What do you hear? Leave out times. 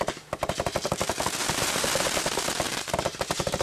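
Lesli Royal-Z firework cake firing, a rapid run of launch pops from its tubes with a few short breaks between volleys.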